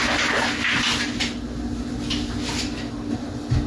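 Soft handling noises at a kitchen counter: a few short scrapes and rustles in the first second and a half, then quiet over a steady low hum, with a soft thump near the end.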